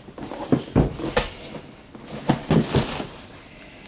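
Cardboard router box being handled, turned over and laid down on a table: several short knocks and scrapes with faint rustling, the loudest a little past halfway.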